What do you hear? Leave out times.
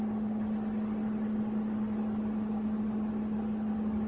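Steady hum of the MIG welder's cooling fan, which spins up just before the sound begins.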